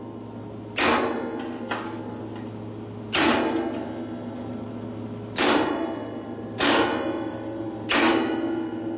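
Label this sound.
hammer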